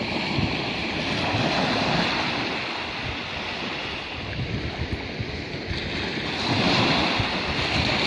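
Sea waves washing on the shore, swelling about one and a half seconds in and again about six and a half seconds in, with wind buffeting the microphone.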